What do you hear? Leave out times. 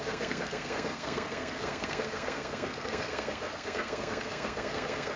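The left engine of an Ilyushin Il-14T, a Shvetsov ASh-82T 14-cylinder twin-row radial, running steadily and loudly with its propeller turning.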